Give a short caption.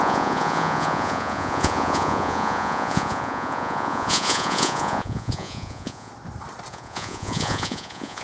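A passing vehicle.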